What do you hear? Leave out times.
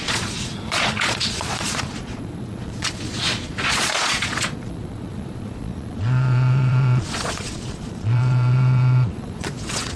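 Mobile phone buzzing on vibrate.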